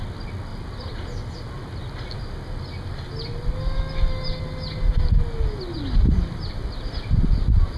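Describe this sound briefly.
Indoor cat giving two long, drawn-out yowls, a territorial warning at a strange cat outside the glass door.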